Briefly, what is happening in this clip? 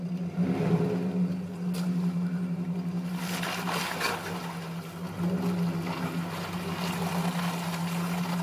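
Jeep Grand Cherokee's 5.2-litre V8 running at low revs as the truck crawls through a muddy water hole, growing louder as it comes close.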